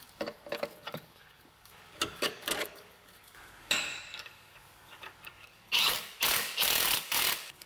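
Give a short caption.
Metal parts clinking and knocking as the control arm and its bolt are fitted.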